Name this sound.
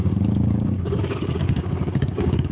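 motorcycle engine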